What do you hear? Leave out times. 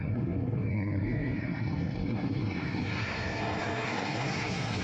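Airbus A330-900neo airliner's Rolls-Royce Trent 7000 turbofans on final approach.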